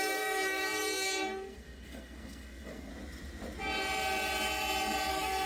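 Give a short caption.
Diesel locomotive air horn on a Norfolk Southern freight train sounding a series of blasts: a short one, a long one.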